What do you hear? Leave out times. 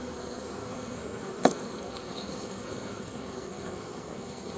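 Honeybees humming steadily over an open hive.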